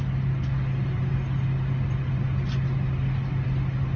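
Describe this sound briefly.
Steady airliner cabin noise: a constant low hum over a haze of air noise, with a couple of faint clicks.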